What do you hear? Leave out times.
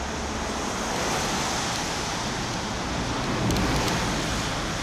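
Road traffic on the bridge's roadway alongside: a continuous rush of cars and trucks that swells each time a vehicle passes, with the low engine hum of heavy vehicles a couple of times.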